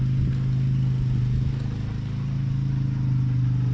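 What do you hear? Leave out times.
ATV (four-wheeler) engine running while it tows a core aerator.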